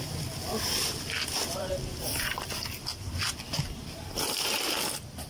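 Potting soil poured from a plastic bag into a planter: scattered crackles of the bag and falling soil, with one louder rush of soil lasting under a second near the end.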